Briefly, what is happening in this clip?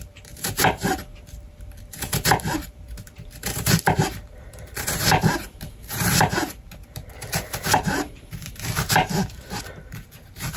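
Kitchen knife cutting an onion on a wooden cutting board.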